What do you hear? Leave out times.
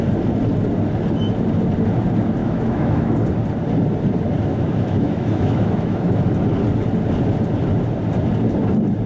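Chiba Urban Monorail Urban Flyer 0 series car, a suspended monorail on rubber tyres, heard from inside the cabin as it cruises between stations. It gives a steady, even low rumble and drone.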